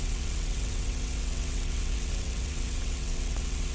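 Low, steady electrical hum with hiss: mains hum and noise in the audio line, with no game or crowd sounds.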